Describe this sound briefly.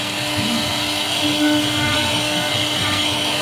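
CNC router spindle running with a V-bit carving a pattern into a board: a steady whine over the hiss of the bit cutting.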